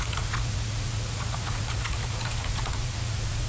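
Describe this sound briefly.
Computer keyboard typing.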